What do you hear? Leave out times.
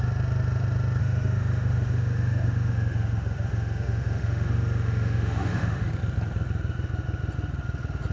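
A vehicle's engine running steadily at low revs while it travels, with rattling from a rough road.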